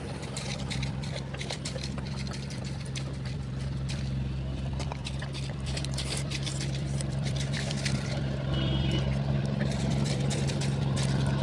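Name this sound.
eating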